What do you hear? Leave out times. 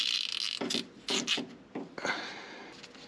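Hands fitting a rubber fuel hose onto a plastic inline fuel filter.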